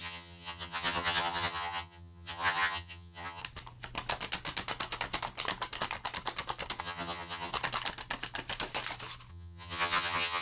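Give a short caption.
Dense, rapid crackling and rustling close to the microphone, broken by a few short pauses, over a steady low hum.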